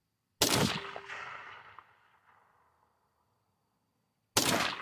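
Two shots from a DPMS Panther Arms AR-15 in 5.56 mm firing green-tip ammunition, about four seconds apart. Each sharp crack trails off over about two seconds.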